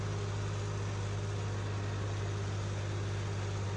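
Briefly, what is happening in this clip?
Tractor engine running steadily under load with a constant low hum and rattle, heard from inside the cab as the tractor drives across a ploughed field.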